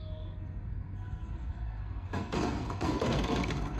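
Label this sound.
level crossing gate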